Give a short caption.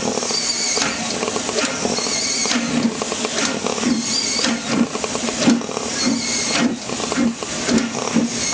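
Narrow-gauge steam locomotive 101 working along the line: a steady rush of steam and running noise.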